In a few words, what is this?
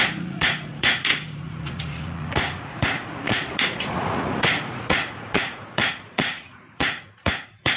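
hammer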